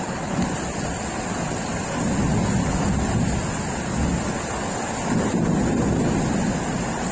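Thunder rumbling over steady rain, with a low rumble swelling loudest about five and a half seconds in.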